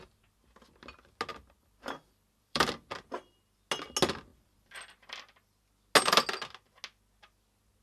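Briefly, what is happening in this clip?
Rusty metal coffee grinder parts clinking and knocking as they are handled and set down.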